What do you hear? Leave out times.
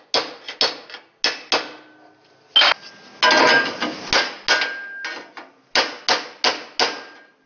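Metal hammer striking sheet metal clamped in a bench vice.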